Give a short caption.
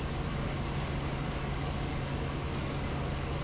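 Helicopter in flight: a loud, steady drone of rotor and turbine with a strong low hum, unchanging throughout.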